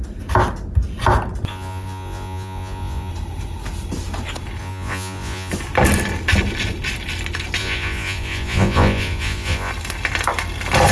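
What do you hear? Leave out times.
A kitchen knife chops zucchini on a wooden cutting board.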